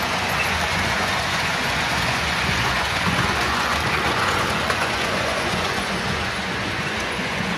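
Model train running on the layout: a low steady hum over a continuous hiss.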